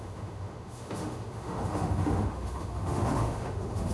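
OTIS hydraulic elevator doors sliding open, and a wheeled plastic bin cart rolling over the floor and into the car with an uneven low rumble that grows louder about a second in.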